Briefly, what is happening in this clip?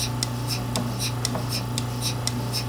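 Milking machine running on a cow.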